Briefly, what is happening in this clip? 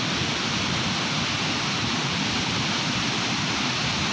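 Flood-swollen stream rushing and churning over rocks and a weir: a steady, loud noise of fast-flowing water.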